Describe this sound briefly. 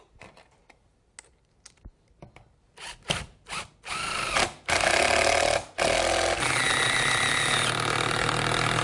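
Cordless drill driving coarse-thread lag screws through a steel door bracket and rubber weather stripping into a wooden backer in a garage door panel.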